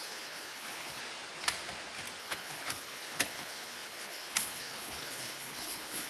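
Plastic access cover on the underside of an HP 1000 laptop being pressed and snapped into place by hand: about six sharp clicks in the first half, over a steady hiss.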